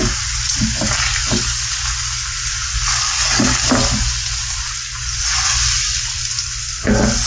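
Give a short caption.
Beaten eggs and cream sizzling steadily in a hot buttered skillet of browning garlic, onion and jalapeño, with scattered short taps and scrapes of a utensil against the bowl and pan.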